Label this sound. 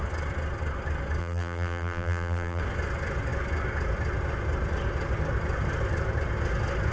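diesel locomotive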